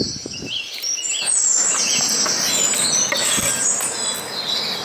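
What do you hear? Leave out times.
Chef's knife chopping through a kutum fish into a wooden chopping block.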